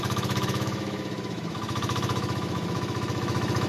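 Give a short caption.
Small single-cylinder diesel engine, just started and smoking, running slowly with separate, evenly spaced firing beats.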